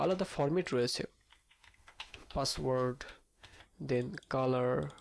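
Typing on a computer keyboard: a quick run of key clicks between stretches of a man talking.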